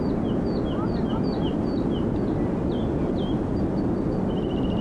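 Steady wind noise, with a small songbird repeating a two-note phrase, high then lower, about eight times. Near the end a rapid trill begins.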